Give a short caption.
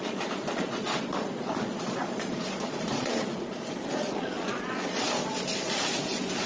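Utility knife cutting and scraping along the taped edge of a parcel, with irregular clicks and scratches.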